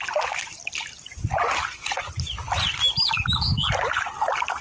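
Shallow river water splashing and sloshing, with many small wet clicks. A few short, high bird chirps come around the middle.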